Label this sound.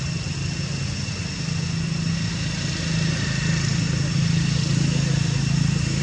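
engine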